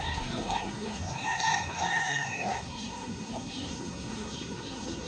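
A rooster crowing once: one long call that falls in pitch at its end, about two seconds long and ending near three seconds in.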